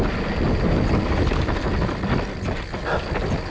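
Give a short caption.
Wind buffeting the camera microphone and tyres rolling over a dirt trail as a mountain bike descends at speed, with knocks and rattles from the bike over bumps.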